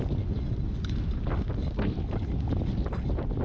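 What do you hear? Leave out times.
Wind buffeting the microphone of a camera on a mountain bike riding fast downhill on a dirt road, a loud steady rush, with scattered clicks and rattles from the tyres and bike over the rough ground.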